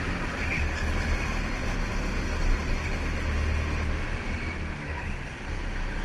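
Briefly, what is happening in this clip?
Indoor go-kart being driven hard around a lap, heard from the driver's seat; its motor runs without a break, pitch rising and falling as it speeds up and slows for the corners.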